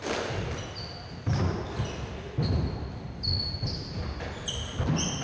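Squash rally: sharp echoing cracks of the ball struck by rackets and hitting the court walls, about four in all, with short high squeaks of shoes on the wooden floor in between.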